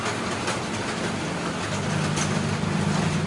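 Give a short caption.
Coconut milk and a lump of brown sugar heating in an aluminium wok on a gas stove, with a ladle stirring: a steady low rumble with scattered clicks and scrapes.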